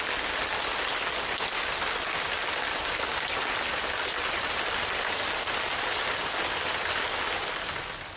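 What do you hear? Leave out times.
Steady rain falling on a wet, puddled flat roof, a dense hiss dotted with drop ticks.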